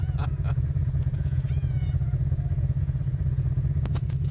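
Side-by-side UTV engine running at low revs, a steady low drone, with a few sharp clicks or rattles about four seconds in.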